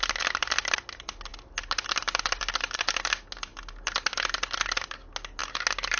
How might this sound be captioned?
Sound effects > Objects / House appliances
TOONShake-Blue Snowball Microphone, CU Spray Can Nicholas Judy TDC
A spray can shaking.
foley, Blue-brand, Blue-Snowball, shake, spray-can